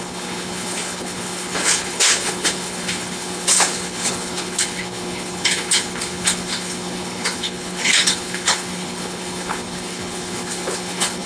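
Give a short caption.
Scattered light clicks and knocks of metal parts being handled as a drill press head is seated on its column and locked down with a hex key and set screws, over a steady low hum.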